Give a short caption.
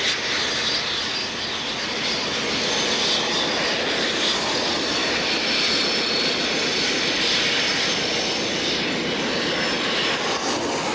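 Diesel freight train running by, a steady loud engine drone with rolling noise.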